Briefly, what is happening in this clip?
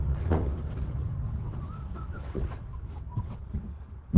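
Cardboard boxes and heavy bound books being handled and set down.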